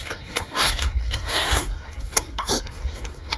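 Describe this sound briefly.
Close-up eating sounds: chopsticks clicking and scraping on a bowl as rice is shovelled into the mouth.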